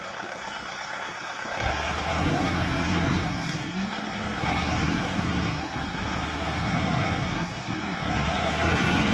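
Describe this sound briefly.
Kubota MU4501 tractor's four-cylinder diesel engine running at a steady idle.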